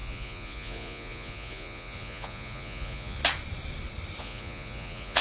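Tropical forest ambience: a steady high-pitched insect drone over a low rumble, with two short, sharp sounds about two seconds apart, the second near the end.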